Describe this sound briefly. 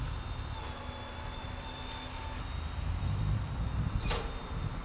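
Cars passing on a wet road, their tyre hiss swelling and fading several times.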